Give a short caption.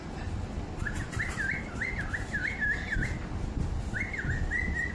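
Pet birds chirping in short, quick warbling phrases, one after another, with a few sharp knocks.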